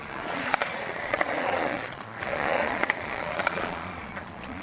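Skateboard wheels rolling on a concrete bowl, the rolling noise swelling and fading about every two seconds as the board carves up and down the walls, with a few sharp clicks along the way.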